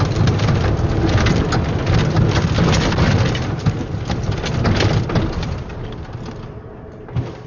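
Cab noise of a 1991 Ford F-150 pickup driving on a bumpy gravel road: steady road and engine noise with many quick rattles and clicks from the cab. It gets quieter about five and a half seconds in, and two short knocks follow near the end.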